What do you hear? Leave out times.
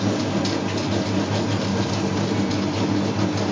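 Naswar (snuff) grinding-and-mixing machine running steadily: a constant low hum with continuous rattling and clicking as the bowl turns under the metal pestle through the tobacco mix.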